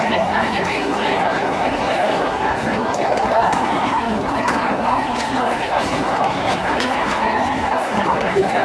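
A crowd chattering: many voices talking over one another at a steady level, with no one voice standing out.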